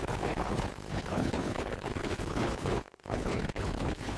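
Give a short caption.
Walkera F210 racing quadcopter's brushless motors and propellers whining, the pitch rising and falling with the throttle as it flies, mixed with wind noise.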